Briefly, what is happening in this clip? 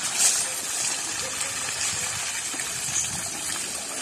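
Water running and splashing steadily as an elephant is bathed.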